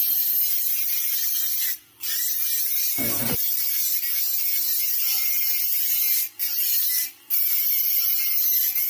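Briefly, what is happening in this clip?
Dental lab micromotor handpiece grinding a cast metal implant bar with a bur while finishing the casting: a high motor whine over a hiss of grinding, its pitch wavering under load. It cuts out briefly several times and starts again.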